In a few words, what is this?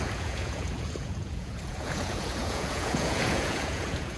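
lake waves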